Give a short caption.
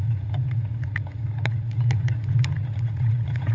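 Ferry engines running with a steady low drone, with scattered small ticks over it.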